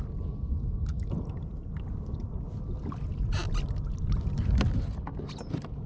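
Choppy low rumble of wind and sea around a fishing kayak, with scattered knocks, clicks and splashes as a fish is netted and lifted aboard, busiest about two thirds of the way through.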